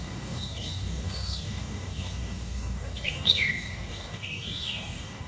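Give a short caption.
Red-whiskered bulbul singing.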